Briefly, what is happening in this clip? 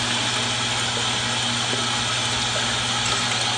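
2004 Crane Plumbing Galaxy toilet flushing and refilling.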